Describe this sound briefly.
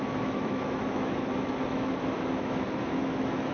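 Heavy trucks' diesel engines idling steadily.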